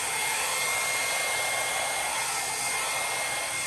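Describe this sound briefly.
Handheld hair dryer blowing steadily with a thin whine, pushing poured acrylic paint across a canvas.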